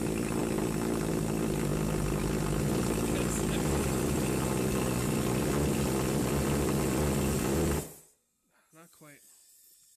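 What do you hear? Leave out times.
Homemade copper-pipe pulsejet fired on propane, with compressed air from a blow gun forced into its intake.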